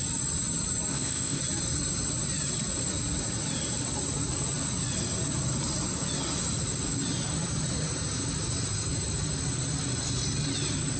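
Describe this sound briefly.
Steady outdoor background noise.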